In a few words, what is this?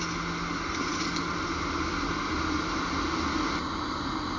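wind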